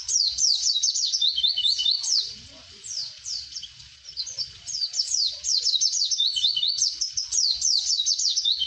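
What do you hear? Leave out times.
White-eye (pleci) singing.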